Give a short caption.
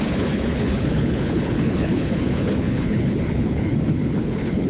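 Freight train passing close by: a loud, steady rumble of railcars and their wheels rolling over the rails.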